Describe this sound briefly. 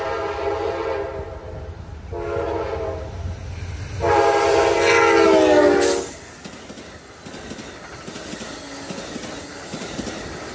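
Amtrak GE P42DC locomotive sounding its horn in three blasts as it reaches the grade crossing, the third the loudest and dropping in pitch as the locomotive goes past.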